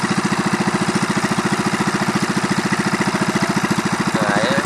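Small gasoline boat engine running steadily under way, with an even, rapid pulsing exhaust.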